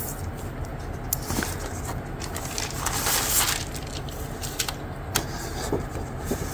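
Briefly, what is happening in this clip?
Clear cellophane bag crinkling and tearing as it is handled and cut open with scissors.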